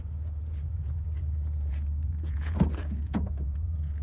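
A 2004 Nissan Maxima's front door being opened: a sharp click about three seconds in, then a lighter knock half a second later, over a steady low rumble.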